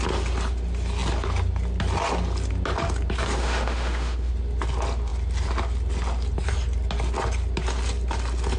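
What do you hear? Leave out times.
Wooden chopsticks stirring shredded cabbage, tempura bits and raw egg into okonomiyaki batter in a disposable cup.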